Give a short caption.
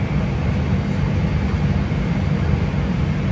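Steady low rumble of a Boeing 777-300ER's engines and airflow heard inside the cabin, with a faint steady whine and a few light clicks.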